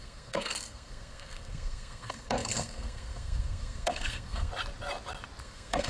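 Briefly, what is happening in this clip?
Cleaver chopping raw chicken on a wooden stump chopping block.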